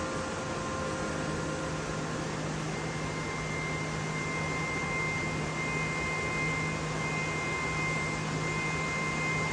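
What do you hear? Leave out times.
Steady rush of a stream cascading down bare rock.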